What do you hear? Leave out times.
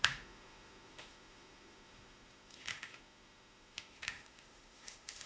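A few faint, sharp clicks from small scissors worked against a diamond painting canvas.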